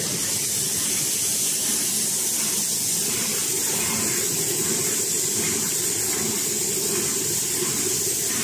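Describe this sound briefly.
Plastic pelletizing line for PE flakes running, a steady loud hiss of machinery, with plastic pellets streaming out of a discharge pipe into a stainless steel bin.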